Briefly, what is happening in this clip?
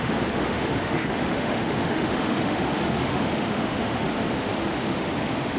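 Steady rushing of a fast-flowing creek at a dam.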